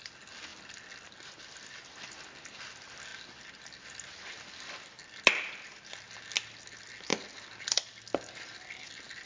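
A handful of sharp clicks and taps over a faint steady hiss. The loudest click comes a little past halfway, followed by about four lighter ones over the next three seconds, as of small parts or containers being handled.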